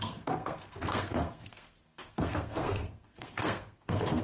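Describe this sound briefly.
Steel pry bar working old knotty-pine floorboards loose: a run of irregular, sharp wooden knocks and thunks as the bar is struck and levered under the boards.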